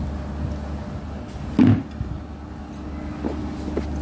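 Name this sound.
thump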